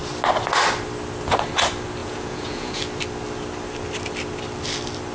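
Dimple bump key being struck in a Burg Wächter Boccia 450/50 dimple padlock: sharp metallic knocks in two quick pairs, about a second apart, followed by faint small clicks of handling.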